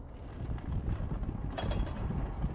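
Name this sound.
mobility scooter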